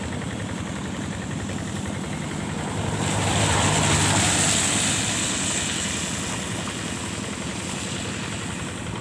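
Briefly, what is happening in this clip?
Single-cylinder diesel engine of a two-wheel hand tractor running steadily as it drags a levelling plank through a flooded rice paddy.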